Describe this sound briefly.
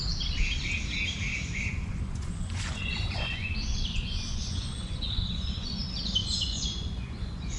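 Many birds chirping and singing, short calls and trills overlapping one another, over a steady low rumble.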